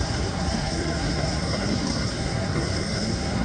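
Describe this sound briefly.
Boeing 787 jet engines at low taxi power: a steady rumble with a faint high whine.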